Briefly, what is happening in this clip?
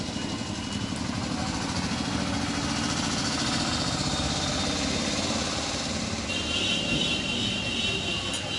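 Street traffic: motorbike and auto-rickshaw engines running and passing, a steady rumble.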